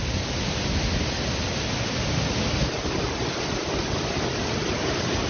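Waterfall heard from its foot: water pouring into the pool below in a steady rush.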